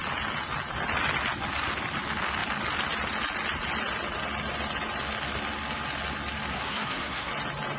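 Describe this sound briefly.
Engine of an open aluminium river boat running steadily under way, a constant low hum. Wind buffets the microphone over it.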